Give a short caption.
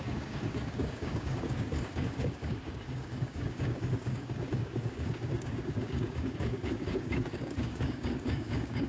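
Jaw crusher running under load, its moving jaw working in a fast, steady rhythm as it breaks slabs of rock, with the knocking and cracking of the stone between the plates.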